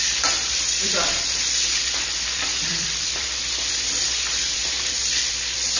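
Chopped garlic and onion sizzling in oil in an aluminium wok while a metal spoon stirs and scrapes against the pan, a steady hiss with a sharp tap about half a second in.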